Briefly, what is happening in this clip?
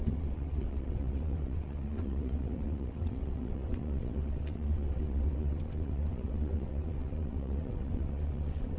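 Steady low rumble of a moving Amtrak passenger car, its wheels running on the rails, heard from inside the coach.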